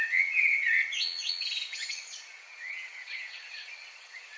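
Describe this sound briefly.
Small birds chirping in four bursts of quick calls, over a steady high hiss.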